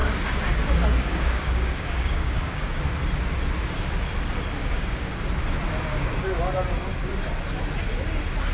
Gengsheng Rd., Taitung City - At the roadside
Traffic Sound, Tourists, Binaural recordings, Zoom H4n+ Soundman OKM II ( SoundMap2014016 -1)